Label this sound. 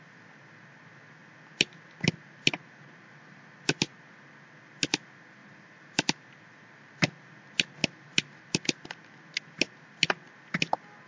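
computer mouse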